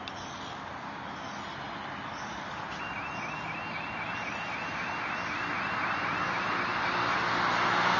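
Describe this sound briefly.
Road traffic on a nearby road.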